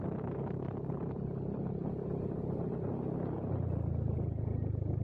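Motorcycle engine running steadily under way, heard from the rider's seat. The engine note shifts and grows slightly louder about three and a half seconds in.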